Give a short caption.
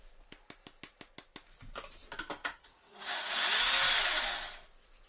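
NutriBullet blender blending a thick basil pesto: five short pulses of the motor, each with a rising whine as it spins up.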